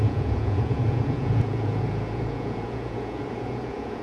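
Steady low background hum with a faint hiss, slowly fading and dropping away near the end.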